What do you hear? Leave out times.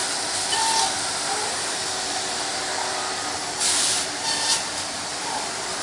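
Bacci Master-Win 5-axis CNC machining centre running and milling solid-wood window and door frame parts: a steady spindle and cutting noise.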